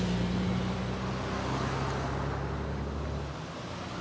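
Traffic stopped in a jam, with a car engine idling close by: a steady low hum over broad road noise. The lowest part of the hum drops away near the end.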